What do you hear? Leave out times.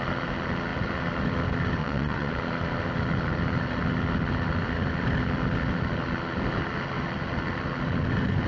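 Microlight aircraft engine and propeller droning steadily in flight, heard from inside the cockpit with wind rush.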